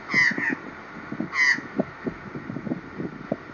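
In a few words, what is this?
magpie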